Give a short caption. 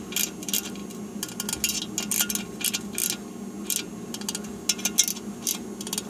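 Socket ratchet clicking in quick runs, stroke after stroke, as it runs the bolts down on a tractor transmission's bearing retainer cap.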